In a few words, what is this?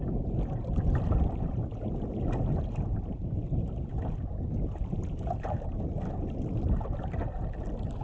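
wind and water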